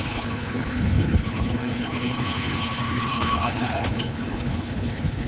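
Engine of a site concrete mixer and bucket hoist running steadily during a roof-slab pour, a loud unbroken mechanical drone.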